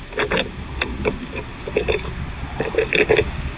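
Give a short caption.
Eastern gray squirrel gnawing on hard chews with its incisors: quick, irregular scraping clicks in short clusters.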